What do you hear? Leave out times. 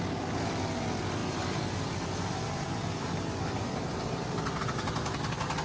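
Many motorcycle and scooter engines being revved hard at once, a loud continuous din.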